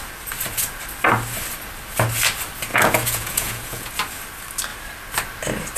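A tarot card deck being handled: quiet, scattered taps and rubs of the cards in the hands, with the deck set down on a cloth-covered table near the end.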